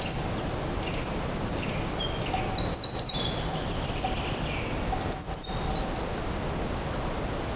In 2022 we have a severe drought. So no rain no water. Birds, stream in the distance and cow bell.
Lom Uši Pro, MixPre II